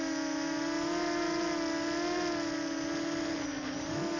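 Brushless motors and propellers of a small FPV quadcopter whining steadily, picked up by the camera on the craft itself; the pitch wavers with throttle, dipping slightly near the end and climbing again.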